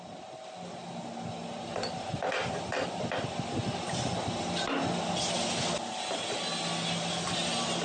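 About five sharp metal clanks, some ringing briefly, over a steady machine hum. The loudest comes about two and a half seconds in.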